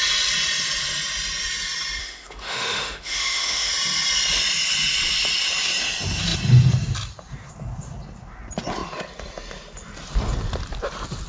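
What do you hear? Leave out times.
A man blowing up an inflatable swim buoy by mouth.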